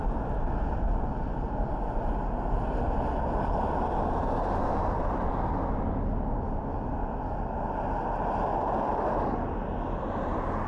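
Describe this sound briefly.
Steady road noise of a car driving: a low rumble of engine and tyres, with other traffic swelling up and fading past a few times.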